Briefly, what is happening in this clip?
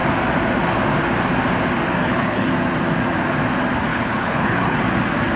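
Boeing Jetfoil 929-115's gas turbines and water jets running steadily as the hydrofoil moves slowly hullborne, foils retracted.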